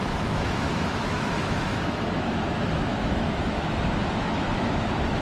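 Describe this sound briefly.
Aquarama Stargate S10 rollover car wash gantry running: a loud, steady rushing noise.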